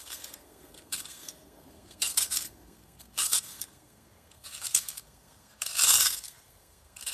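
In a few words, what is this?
rake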